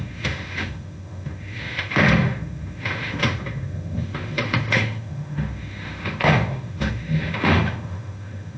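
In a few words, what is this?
knocks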